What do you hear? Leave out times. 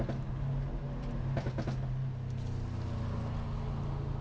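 Subaru WRX STI's remapped turbocharged 2.5-litre flat-four running under load, heard from inside the cabin while driving. The engine note rises with the revs several times and drops back between, as it accelerates and changes gear, with a few short sharp clicks along the way.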